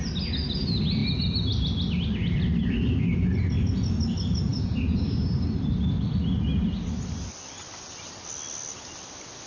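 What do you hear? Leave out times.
Outdoor background of songbirds chirping over a low steady rumble.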